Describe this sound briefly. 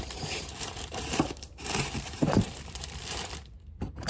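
Plastic garment packaging crinkling and size-sticker backing peeling off as clothing is tagged by hand: irregular rustling with scattered clicks and a few short, louder rips.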